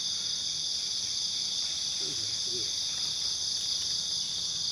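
Steady, high-pitched insect chorus, an unbroken even drone.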